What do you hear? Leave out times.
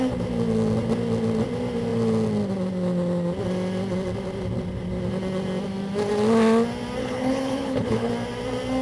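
Lexus race car's engine heard from inside the cockpit, running hard at speed; its pitch rises and falls several times as the driver changes gear and lifts off the throttle.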